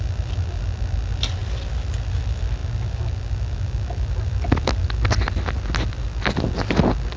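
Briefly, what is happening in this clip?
Hands handling ridged luffa fruits and vines.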